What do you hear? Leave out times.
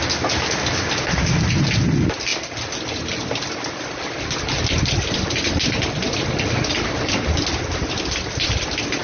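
Steady rain falling.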